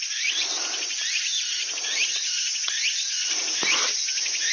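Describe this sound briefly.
Summer insect chorus: a steady high-pitched shrilling laced with many short rising chirps.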